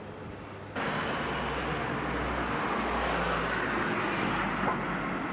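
Road traffic noise that starts abruptly about half a second in: a vehicle passing, its engine rumble and tyre noise swelling and then easing off.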